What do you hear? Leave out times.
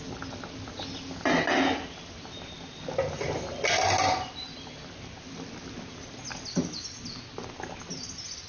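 Small birds chirping in the background throughout.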